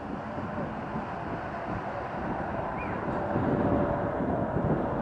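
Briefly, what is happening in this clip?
Indistinct voices of people talking over steady outdoor background noise that swells and falls.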